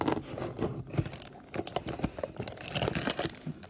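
Clear plastic shrink-wrap being torn and crumpled off a trading-card box, an irregular run of sharp crackles and crinkles.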